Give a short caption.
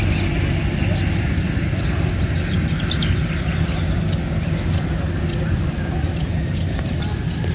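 Insects trilling in one steady, unbroken high tone, with scattered short bird chirps and a low steady rumble underneath.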